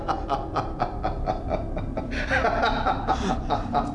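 A person laughing in short, evenly repeated chuckles, about five a second, growing fuller and louder a little past halfway.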